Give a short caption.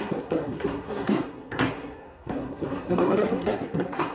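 White plastic shelf-bracket parts and packing paper being handled in a cardboard box: irregular knocks, scrapes and rustles as pieces are shifted and sorted.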